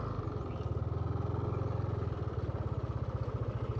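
Motorcycle engine running at low speed with a steady, rapid putter; the deeper hum under it drops away about halfway through.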